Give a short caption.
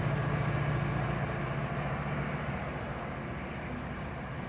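A diesel-hauled commuter train of bilevel passenger coaches passing close by, wheels rolling over the rails.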